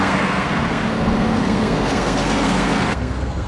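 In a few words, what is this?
vehicle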